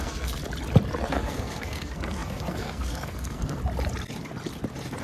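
Water lapping and trickling against the hull of a plastic sit-on-top kayak, with a low wind rumble on the microphone that drops away about three and a half seconds in. A single knock about half a second in.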